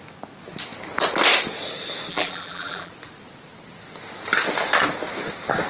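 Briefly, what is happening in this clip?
Small hard objects clicking and clattering on a wooden floor: a few light knocks.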